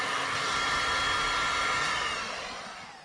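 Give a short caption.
Electric heat gun blowing steadily, shrinking heat-shrink tubing over a crimped wire joint, with a steady motor hum and whine under the rush of air.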